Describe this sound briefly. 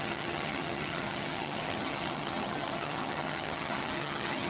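Ocean surf breaking and washing in, a steady loud rush of white water.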